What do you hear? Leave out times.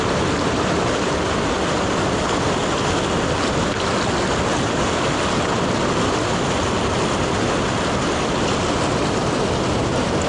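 Steady rushing of a river's current, an even noise at a constant level.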